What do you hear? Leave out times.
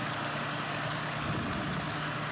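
John Deere 6215R tractor's six-cylinder diesel engine idling steadily.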